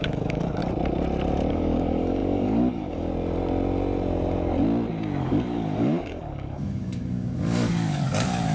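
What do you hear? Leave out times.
Motorcycle engine running under a rider, its pitch repeatedly rising and falling as the throttle is opened and closed.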